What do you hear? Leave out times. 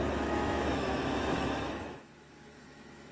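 JCB 3DX backhoe loader's diesel engine working under load, with a steady whine over the engine note while it digs soil.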